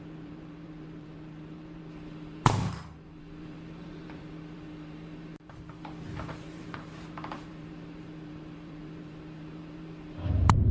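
A DJI F450 quadcopter dropped from chest height hits a hard floor with a single sharp knock about two and a half seconds in, over a steady low hum. Near the end comes a loud, dull, low rumble with the higher sounds cut away, like an impact slowed down.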